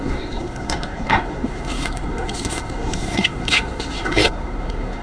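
Kitchen knife dicing red onion on a cutting board: a few sharp cuts and scrapes, the loudest about a second in, with a quicker cluster of strokes in the middle.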